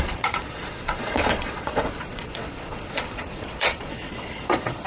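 Scattered clicks and knocks from a foldable mini exercise bike's metal frame and pedal unit being folded and handled, with a couple of dull thumps early on and the sharpest click a little before four seconds in.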